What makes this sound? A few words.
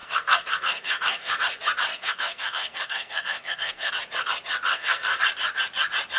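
file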